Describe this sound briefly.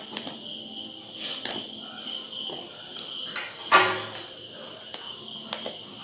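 Scissors snipping and picking at the seal on a cardboard phone box, giving scattered sharp clicks and taps. Under them runs a steady high-pitched chirring of insects.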